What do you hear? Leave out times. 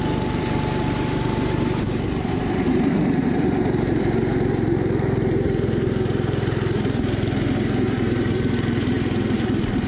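Kohler K241 10 hp single-cylinder engine of a 1972 Gravely Commercial 10A walk-behind tractor running steadily under load, driving its snowblower through deep snow. A thin steady whine sits over the engine note.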